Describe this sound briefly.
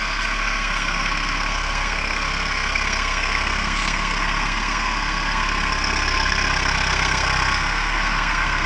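Farm tractor's engine running steadily as the tractor drives over loose soil, growing louder as it draws near.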